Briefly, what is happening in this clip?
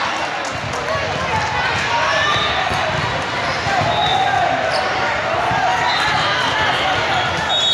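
Volleyball hall ambience: many overlapping voices of players and spectators, with sharp ball hits now and then and short high squeaks of shoes on the hardwood court.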